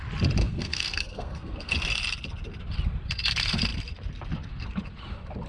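A small speckled trout splashing at the surface as it is reeled in to the boat, several short splashy bursts over a steady rumble of wind on the microphone.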